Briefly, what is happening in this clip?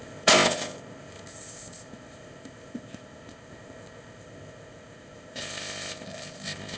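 Microwave oven humming steadily as it runs with an incandescent light bulb inside.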